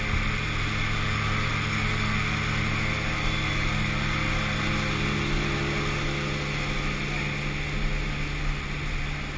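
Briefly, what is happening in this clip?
A steady low hum of a few held low tones over a faint even hiss, unchanging throughout.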